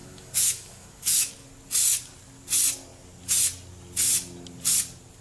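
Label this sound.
spray can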